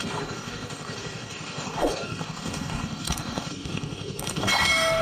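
Wading through a flooded, muddy paddy field: mud and water squelching and splashing, with a thud about one and a half seconds in, over a steady low motor hum. Near the end a held high tone with overtones starts.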